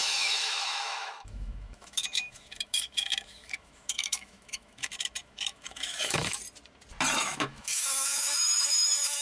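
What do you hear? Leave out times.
A machine spindle runs a large hole cutter through a rusty steel plate.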